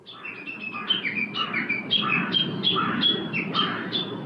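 Birds chirping: a quick run of short, repeated chirps, several a second, over a low steady background noise, fading in shortly after a moment of silence.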